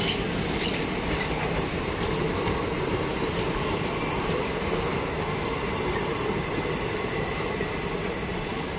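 Coaches of an Indian Railways express train passing close by, with the steady noise of their wheels running on the rails.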